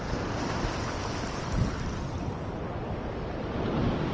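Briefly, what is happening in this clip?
Ocean swell surging and washing up over a rocky shore ledge, with wind buffeting the microphone.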